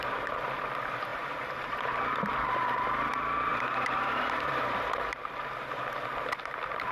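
Off-road 4x4's engine running under load, its pitch rising and falling in slow waves as the revs change, with scattered sharp clicks and knocks over it.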